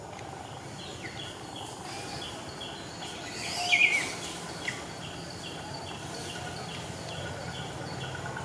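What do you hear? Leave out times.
Birds calling.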